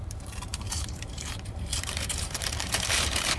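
Chewing crinkle-cut french fries close to the microphone: a run of short, soft crunchy mouth noises, busiest near the end, over a steady low hum.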